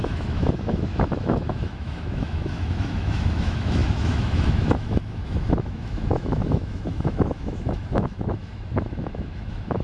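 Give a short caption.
Empty double-stack well cars of a freight train rolling past: a steady low rumble of steel wheels on the rails.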